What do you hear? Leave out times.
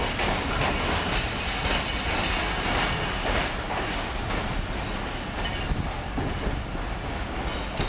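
Passenger train rolling slowly into a station, heard from an open coach door: a steady rumble and clatter of the wheels on the rails, with some wheel squeal.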